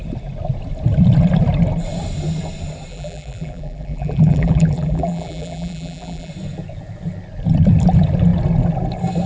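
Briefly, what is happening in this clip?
Scuba diver breathing through a regulator underwater.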